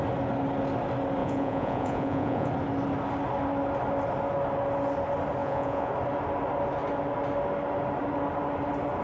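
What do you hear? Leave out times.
ER2K electric multiple unit heard from inside the passenger car while running. There is a steady rumble and hum, and a whining tone in it rises slowly in pitch.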